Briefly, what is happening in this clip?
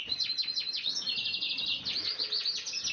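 Many aviary finches chirping and twittering without a break, quick high notes and trills overlapping, with a flutter of wings as a bird flies across the flight.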